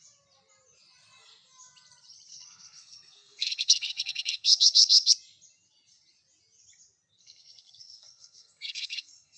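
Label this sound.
songbird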